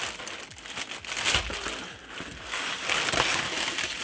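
Honeycomb kraft paper packing wrap crinkling and rustling as it is pulled up out of a cardboard box, with a couple of soft knocks.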